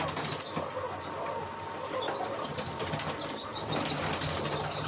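Domestic pigeons flapping their wings as they are let out of their cages, with faint scattered rustling and clicking and a sharp knock about one and a half seconds in.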